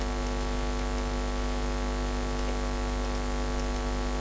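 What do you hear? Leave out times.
Steady electrical mains hum with a buzzy stack of overtones, picked up through the recording microphone.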